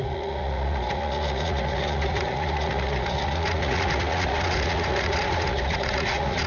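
Polaris RZR side-by-side's engine running steadily as it drives over a rough dirt trail, with many small clicks and rattles from the cab and the ground starting about a second in; it gets a little louder about three and a half seconds in.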